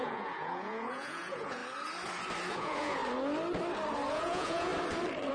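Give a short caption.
Single-turbo 2JZ straight-six in a drifting BMW E36, its revs rising and falling over and over as the throttle is worked, over the steady hiss of the rear tyres spinning and skidding.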